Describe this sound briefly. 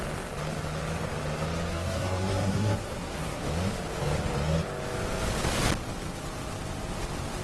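Tuned Audi Ur Quattro's turbocharged five-cylinder engine idling.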